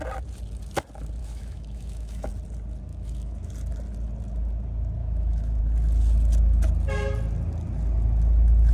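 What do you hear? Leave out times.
A cleaver cutting peeled sugarcane on a plastic cutting board, with a few sharp knocks.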